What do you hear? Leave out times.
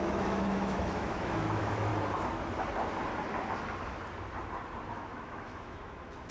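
A heavy vehicle driving past on the street.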